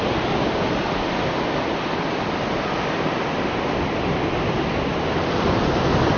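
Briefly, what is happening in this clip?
Surf breaking and washing up a sandy beach, a steady rush of wave noise with some wind on the microphone.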